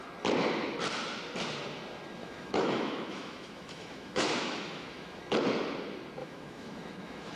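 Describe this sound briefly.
Rifle drill team striking their rifles in unison.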